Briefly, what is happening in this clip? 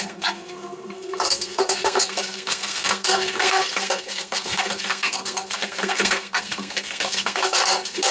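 Heavy rectangular steel box-section tubes clanking and scraping against one another and against a welded steel frame as they are set down and shifted, with repeated sharp metallic knocks.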